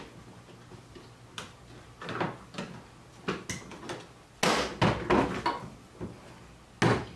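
A 2002 Mazda Miata's interior trim pieces being handled and fitted back into place: scattered clicks and knocks, with a few louder sharp knocks from about four seconds in and one more near the end.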